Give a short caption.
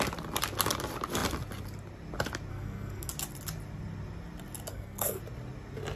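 A plastic tortilla chip bag crinkling as it is handled and reached into, in irregular crackles, with a chip crunching as it is bitten.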